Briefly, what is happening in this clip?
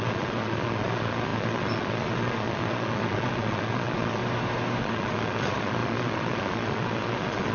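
Steady hum and hiss of a running machine, fan-like.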